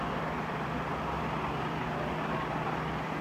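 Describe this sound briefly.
Room air conditioner running: a steady low hum under an even rushing noise.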